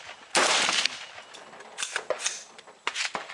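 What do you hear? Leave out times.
FN SCAR 17S Heavy rifle in 7.62mm NATO fired semi-automatic: more than a dozen loud shots, each with a short ringing tail.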